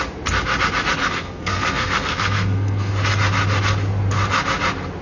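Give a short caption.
Sago pearls (sabudana) rubbed hard inside a cotton cloth on a wooden chopping board.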